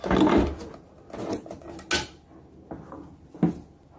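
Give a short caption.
Knocks and clatter of a loaded bread pan being set into a bread machine and the lid shut.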